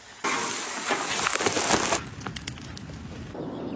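Fire crackling: a sudden loud burst of dense crackling and snapping about half a second in, lasting nearly two seconds, then a softer crackle.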